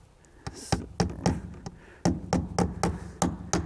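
Hammer driving a small aluminum trim nail through the groove of vented soffit: a few light taps to set the nail, then steady blows about three a second from about two seconds in.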